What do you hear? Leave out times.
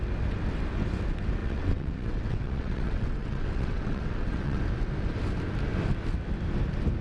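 Steady wind rush over a helmet-mounted microphone while riding a motor scooter at speed, with the scooter's engine running and tyre noise from the damp road underneath.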